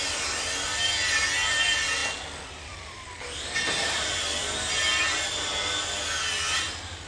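Handheld angle grinder grinding steel, its whine wavering with the load. It winds down a little over two seconds in, starts up and grinds again about a second later, then winds down near the end.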